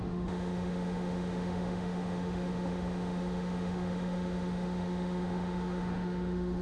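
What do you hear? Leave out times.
Mercury 30 hp two-stroke outboard motor running at a steady speed with the boat under way.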